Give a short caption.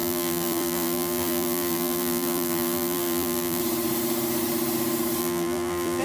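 Aerosol baking spray hissing as it coats a fluted bundt pan, over the steady hum of a stand mixer beating cake batter.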